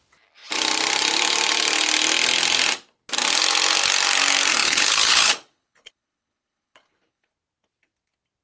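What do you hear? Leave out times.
Cordless drill/driver running in several bursts as screws are driven through a metal caster mounting bracket into an oak leg.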